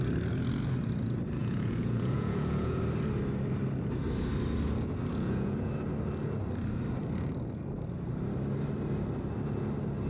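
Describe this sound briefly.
Quad bike (ATV) engine running hard under throttle while riding off-road, its pitch rising and falling as the rider opens and closes the throttle.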